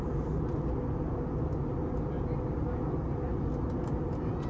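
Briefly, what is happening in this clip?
Steady cabin noise of an Airbus A320neo airliner in flight, heard from a window seat near the engine: an even drone of engine and airflow with a steady hum.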